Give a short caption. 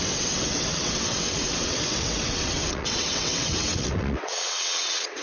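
Gravity-feed airbrush spraying paint.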